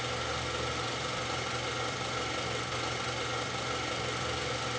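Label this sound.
hum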